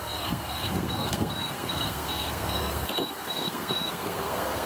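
Bluetooth BBQ meat thermometer's done alarm beeping, about two and a half short high beeps a second, stopping about four seconds in: a probe has reached its set temperature and the pork is done. A steady low rumble runs underneath.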